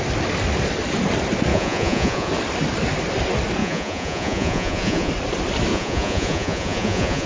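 Steady wash of small sea waves against shore rocks, mixed with wind rumbling on the microphone.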